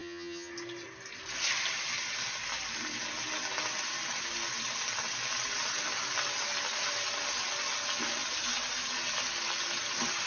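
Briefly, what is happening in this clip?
Chicken pieces going into a pan of sautéing garlic and onion.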